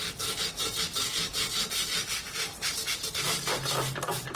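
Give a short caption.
Stiff plastic brush scrubbing the wet, foaming rust on a steel M42 helmet shell in fast, even back-and-forth strokes, in two long spells with a pause between.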